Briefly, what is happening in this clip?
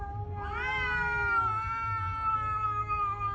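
A grey kitten yowling at another cat: a short call.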